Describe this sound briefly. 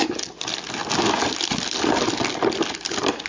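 A cardboard toy box being opened and unpacked by hand: packaging rustling and crinkling, with hard plastic toy parts and Play-Doh tubs clattering and knocking as they are pulled out and set down.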